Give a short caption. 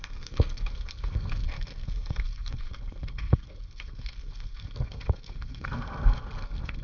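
Water moving around the camera: scattered sharp clicks and crackles over a low rumble.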